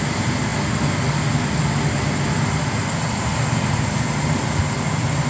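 Steady low hum with a faint, constant high-pitched whine above it.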